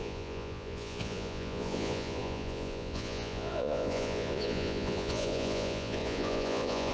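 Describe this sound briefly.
A sepak takraw ball being kicked during a rally: a few sharp, hollow knocks.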